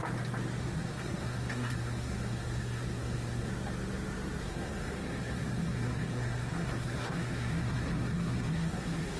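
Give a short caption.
Steady low motor hum.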